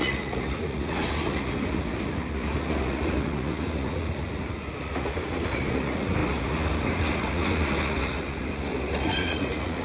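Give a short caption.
Double-stack container well cars rolling slowly past on steel wheels, a steady rumble of wheels on rail with a couple of sharp clanks.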